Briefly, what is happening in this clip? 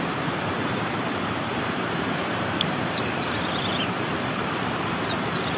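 Steady rush of a flowing stream.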